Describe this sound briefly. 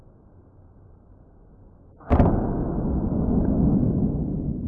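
An air rifle shot with a .22 pellet.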